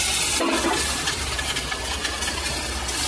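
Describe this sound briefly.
Whole chicken sizzling on a barbecue grill as it is brushed with basting liquid.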